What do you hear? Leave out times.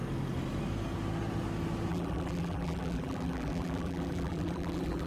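Steady machine hum of a full-automatic horizontal hay baler and its feed conveyor running.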